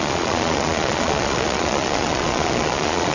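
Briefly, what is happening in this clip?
Steady rushing of flowing river water, an even unbroken roar with no pitch, broken only by a few faint clicks.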